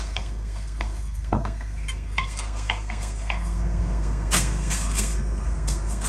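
Hands handling floured dough and a plastic sheet: scattered light clicks and soft crinkles, with a sharper burst of plastic crinkling about four and a half seconds in as a thin sheet of baklava dough is laid onto the plastic. A steady low hum runs underneath.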